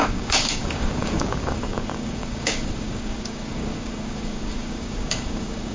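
A few faint sharp clicks and taps of tweezers working on the parts of an opened iPhone 7 Plus: two close together at the start, one about three seconds in and one near the end, over a faint steady hum.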